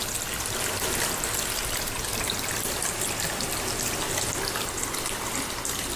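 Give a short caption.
Hot-spring water trickling and splashing steadily into an open-air bath.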